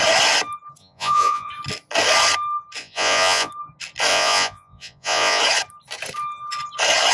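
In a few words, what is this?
file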